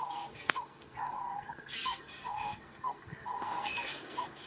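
Mixed birds calling in a bird party: a low, buzzy two-part call repeats about once a second, with higher arching chirps from other birds over it.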